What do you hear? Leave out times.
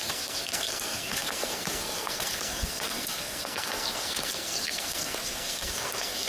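Footsteps scuffing and tapping irregularly on bare granite as people walk uphill over rock, under a faint steady high-pitched tone.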